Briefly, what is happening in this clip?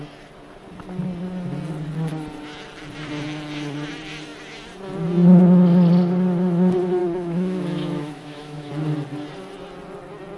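A May bug (cockchafer) buzzing with its wings in flight: a low buzz that swells and fades several times.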